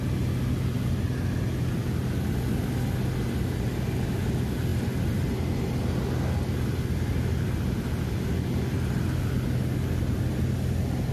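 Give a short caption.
Cessna light aircraft's engine and propeller running steadily in cruise, heard from inside the cabin as a loud, unchanging low drone.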